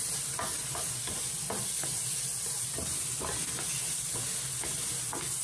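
Diced carrots and onion sizzling in hot oil in a frying pan, stirred with a wooden spatula that taps and scrapes the pan a few times a second.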